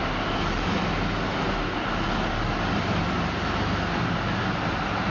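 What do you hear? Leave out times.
Leopard 2A4 tank's V12 twin-turbo diesel engine running loud and steady, with a constant high whine over the engine note.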